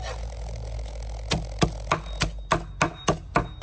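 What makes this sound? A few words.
cleaver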